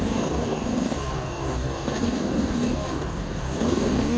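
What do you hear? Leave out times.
Dirt bike engine revving up and down as the rider accelerates and backs off along a trail, heard close from the rider's helmet.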